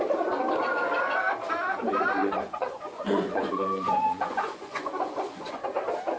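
A group of chickens clucking and calling over one another, short clucks mixed with a few longer, drawn-out calls.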